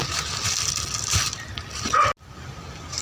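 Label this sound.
rooster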